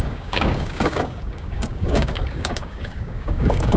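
Steady low rumble of wind and sea around an open fishing boat, with a handful of short sharp knocks or splashes.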